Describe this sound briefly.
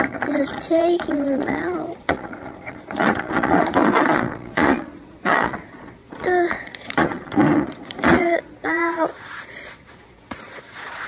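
A child's voice making wordless sounds in short bursts, mixed with sharp knocks and clicks of plastic action figures against a toy wrestling ring.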